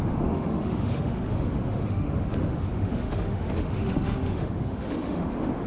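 Wind buffeting the microphone as a steady low rumble, with faint crinkles and ticks from a woven plastic bag being handled.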